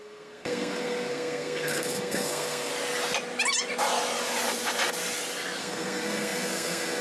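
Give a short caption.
Cordless impact driver driving wood screws into a pine rail in a string of short, loud bursts.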